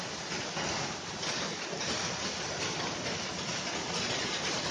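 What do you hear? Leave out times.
A waterfall rushing steadily as a stream of water pours down a rock chute into a pool.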